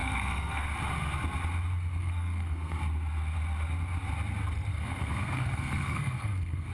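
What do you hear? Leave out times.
Sandrail's engine running under way.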